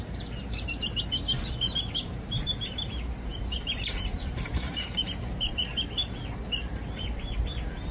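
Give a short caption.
A young Serama bantam chick, nearly eight weeks old, peeping: short, high calls repeated in quick runs with brief pauses between them.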